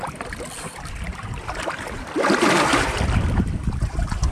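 Wind buffeting the microphone and seawater sloshing against the side of a small boat, with a louder splash of water about two seconds in that lasts about a second.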